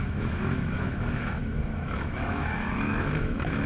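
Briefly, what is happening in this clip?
A field of ATVs launching together at a race start.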